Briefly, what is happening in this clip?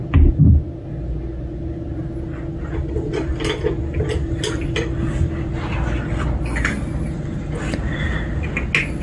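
A cat jumping down from a plastic litter box.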